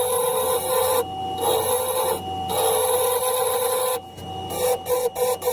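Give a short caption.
Variable-speed wood lathe running with a steady electric whine while a turning chisel cuts the spinning wood blank.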